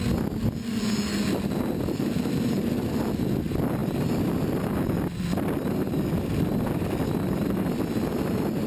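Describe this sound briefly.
TBS Discovery quadcopter's electric motors and propellers running in flight, with heavy wind rush on the onboard camera's microphone.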